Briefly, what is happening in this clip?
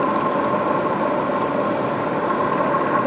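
A steady engine hum with a constant tone running through it, not rising or falling.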